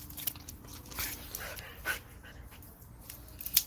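German shepherd panting as it noses at water balloons, with scattered small clicks and one sharper click near the end.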